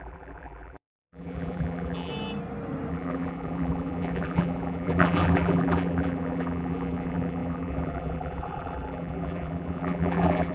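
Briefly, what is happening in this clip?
Kato HD700VII hydraulic excavator's diesel engine running steadily under load as it digs and loads soil.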